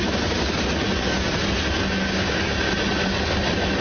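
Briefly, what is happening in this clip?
Freight train cars rolling past close by: a steady rumble and rattle of steel wheels on rail as covered hoppers, tank cars and lumber-loaded centerbeam flatcars go by.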